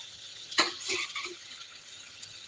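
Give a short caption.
Fried bitter gourd slices sizzling faintly in a stainless steel kadhai while a perforated metal spatula stirs and lifts them, scraping and clinking against the pan a few times.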